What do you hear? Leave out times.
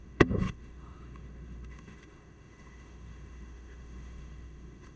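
Steady wind and water noise around a fishing boat at sea.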